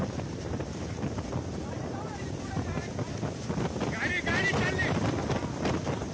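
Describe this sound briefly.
Cyclone-strength wind gusting hard and buffeting the phone's microphone with a loud, continuous rush of noise that rises and falls from moment to moment.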